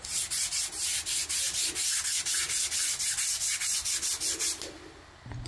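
Foam sponge dauber rubbing paint onto a craft foam sheet in quick, even strokes, about five a second, stopping about a second before the end.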